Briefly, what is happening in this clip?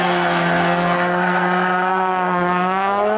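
Drift cars' engines held at high revs, dipping and climbing again several times as the throttle is worked, with tyres squealing as the cars slide sideways on asphalt.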